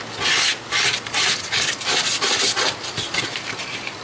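Plastic spreader scraping and smearing Bondo body filler mixed with hardener across a sheet of paper, in quick back-and-forth rubbing strokes, several a second, that ease off near the end.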